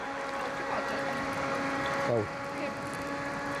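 Small battery-powered fan running steadily with a whirring hum, blowing air onto charcoal embers in a grill to make them draw. A voice cuts in briefly about halfway through.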